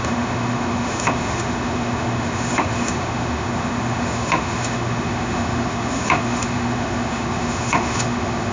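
Knife slicing garlic cloves on a plastic cutting board: a sharp tap each time the blade meets the board, about every second and a half, over a faint steady hum.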